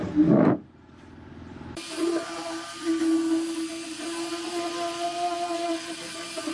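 A handheld angle grinder with a sanding disc starts about one and a half seconds in and runs steadily on a wooden tabletop, a constant motor whine over the hiss of the abrasive on the wood. Before it, a brief loud scrape near the start.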